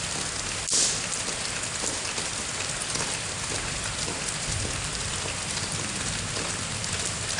sound reflections from the storm outside